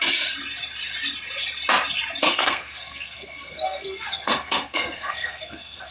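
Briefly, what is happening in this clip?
A metal utensil clinking and scraping against a wok as vegetables are stirred.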